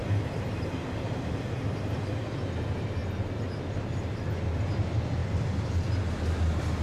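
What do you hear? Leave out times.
Double-stack intermodal freight train of well cars rolling past: a loud, steady rumble and rattle of steel wheels on the rails.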